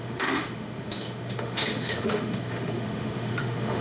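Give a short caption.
Clinks and clunks of a stainless steel bowl and wire whisk being fitted onto a KitchenAid bowl-lift stand mixer.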